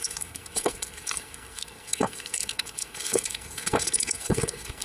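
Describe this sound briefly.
Handling noise from small metal parts of an Onan generator carburetor being worked on by hand: scattered clicks and light taps of metal on metal and on the bench.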